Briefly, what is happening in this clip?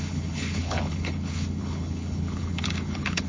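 Scattered light clicks and scrapes of small screws and plastic parts being handled and fitted into a switch-panel box, over a steady low hum.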